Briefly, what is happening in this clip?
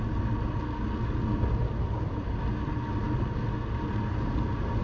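Steady wind and road rumble picked up by a bicycle-mounted camera riding at about 25–29 km/h.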